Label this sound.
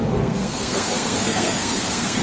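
waterfall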